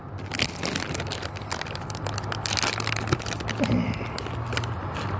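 Irregular crackling and rustling noise over a low steady hum.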